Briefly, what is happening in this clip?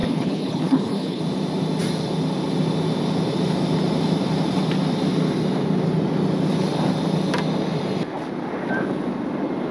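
Heavy diesel wrecker running while its winch pulls a snow-buried pickup out of a ditch.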